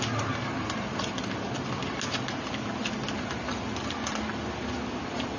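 A wok of chicken in tomato broth simmering, with scattered small ticks and pops over a low steady hum.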